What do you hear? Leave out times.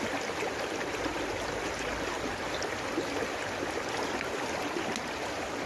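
Shallow rocky stream rushing steadily over stones.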